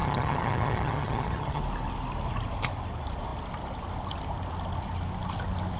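Shallow river current running steadily, with a low steady rumble of traffic on the highway bridge overhead. A single sharp click sounds about two and a half seconds in.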